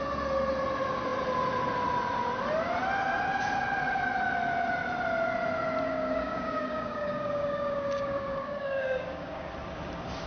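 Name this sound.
fire engine siren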